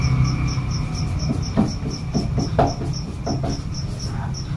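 Whiteboard marker writing in short squeaky strokes, from about one and a half seconds in until near the end. Underneath, a faint high-pitched chirp repeats steadily about four times a second.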